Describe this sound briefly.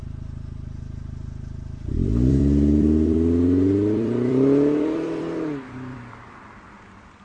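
A motor vehicle engine running steadily at a low pitch.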